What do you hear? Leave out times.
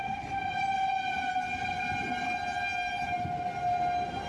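Container freight train rolling past close by, the wagons' wheels rumbling on the rails.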